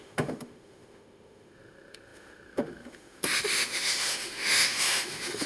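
Steam iron releasing a jet of steam, an even hiss lasting about two and a half seconds from a little past the middle. Two short knocks come before it.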